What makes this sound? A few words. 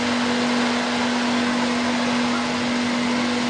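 machine hum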